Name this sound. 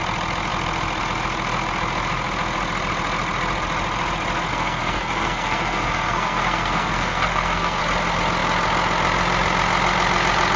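tractor engine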